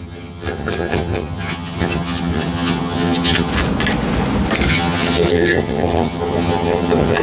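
Plastic toilet fill valve and its locknut being handled and threaded onto the valve's shank under the tank: continuous rubbing that grows louder about a second in, with scattered plastic clicks.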